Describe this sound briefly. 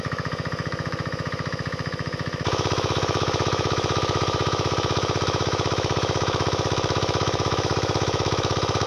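Small single-cylinder diesel engine running a water pump, with a fast, even knocking beat.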